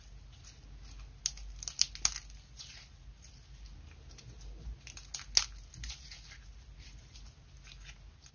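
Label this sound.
slime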